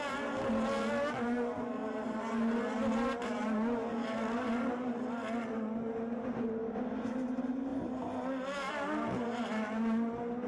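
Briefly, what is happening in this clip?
SUPER GT race cars' engines running through the chicane, one car after another in a continuous stream, their engine notes wavering in pitch as they slow and pull away.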